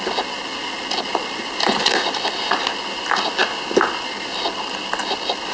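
A Pembroke Welsh corgi puppy bites and crunches an ice cube: irregular sharp crunches and clicks of teeth on ice, loudest in a cluster about one and a half seconds in.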